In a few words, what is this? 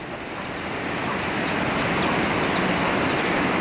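wind and rain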